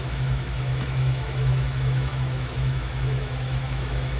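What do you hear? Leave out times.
A lawnmower engine running steadily outside, heard indoors as a constant low drone.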